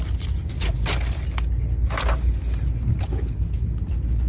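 Artificial fall picks rustling and crinkling as they are handled and pulled from a display box: a few short rustles, the longest a little over two seconds in, over a steady low rumble.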